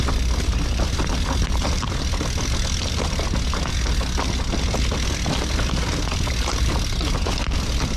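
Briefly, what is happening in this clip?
Vehicle rolling along a gravel trackside path, its tyres crunching and popping on loose stones over a steady low rumble.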